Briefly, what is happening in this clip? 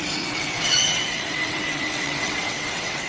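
Steady machinery noise of a metal fabrication workshop: a low hum and a higher whine held throughout.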